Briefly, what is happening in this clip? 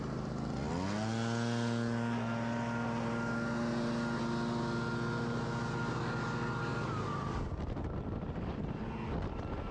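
Small gasoline engine of lawn-care equipment running steadily at high speed.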